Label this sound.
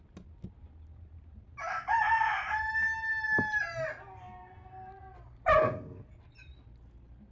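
rooster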